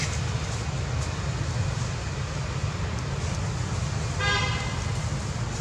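Steady low outdoor rumble with a single short, flat horn-like toot about four seconds in.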